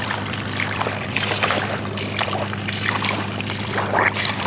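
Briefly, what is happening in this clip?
Footsteps squelching and crunching irregularly on wet tidal sand, over a steady low hum.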